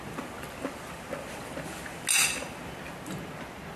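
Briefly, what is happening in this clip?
Close-up eating sounds of fried noodles: slurping and chewing, with metal chopsticks clicking against the plates.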